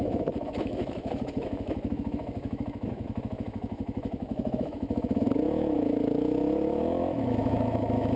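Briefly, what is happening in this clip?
Dirt bike engine revving up and down as it is ridden along a trail.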